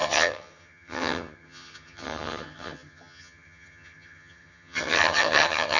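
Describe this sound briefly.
Stone rasp filing the edges of a small wet gray lithographic limestone, rapid scraping back-and-forth strokes that take the sharp edges and corners down.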